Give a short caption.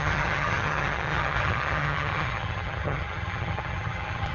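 Backhoe loader's diesel engine running with a steady low drone.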